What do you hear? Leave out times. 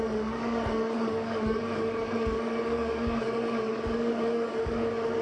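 Countertop electric blender running at a steady speed, blending a liquid batter of eggs, milk, sugar and yeast, with an even motor hum.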